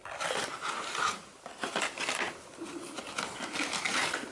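Paper business cards rustling and tapping against a cardboard box as they are put back in by hand: a run of soft, irregular clicks and rustles.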